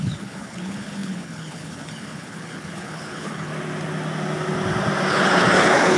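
Diesel engine running at a low steady idle, with a rush of noise swelling toward the end.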